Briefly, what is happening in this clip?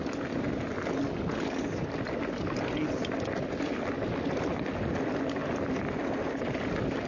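Mountain bike rolling down a narrow dirt singletrack.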